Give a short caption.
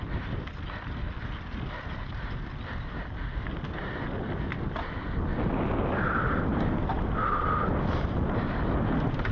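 Mountain bike ridden fast over a dirt trail: wind rushing on the GoPro microphone over the rumble of knobby tyres rolling on dirt.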